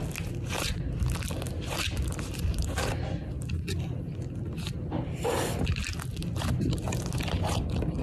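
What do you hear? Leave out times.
Pink slime being stretched, squeezed and poked by hand, giving irregular sticky clicks, pops and crackles.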